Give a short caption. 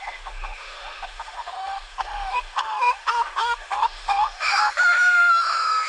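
Chickens clucking with small birds chirping.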